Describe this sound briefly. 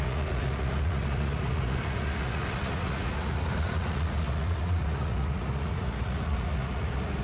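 City street traffic: motor scooters and cars passing, making a steady rumble of engines and tyres with no single vehicle standing out.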